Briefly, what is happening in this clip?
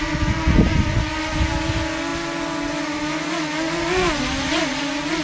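DJI Mini 2 quadcopter's propellers buzzing as it hovers close by.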